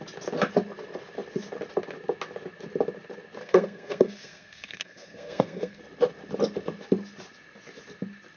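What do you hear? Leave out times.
A shoe-repair finishing machine runs steadily while the sole edge of a leather Chelsea boot is held against its spinning abrasive wheel.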